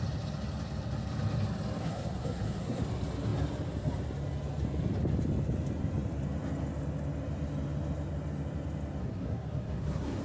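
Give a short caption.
Steady diesel engine noise from a tractor and a paddy combine harvester at work.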